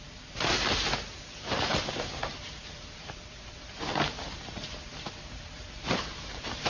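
A series of short, sharp knocks and thuds at uneven intervals, some in close pairs, over a faint steady background.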